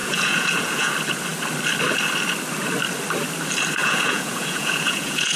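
Shallow sea water sloshing and splashing while a hooked fish thrashes at the surface, with a few short sharp clicks or splashes, the loudest near the end.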